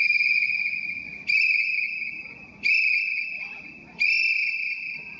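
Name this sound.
whistle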